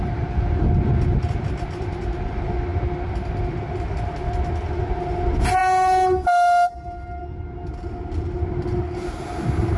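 Train at a station with a steady humming tone and running rumble. About five and a half seconds in, its horn sounds two short blasts, the first a little longer.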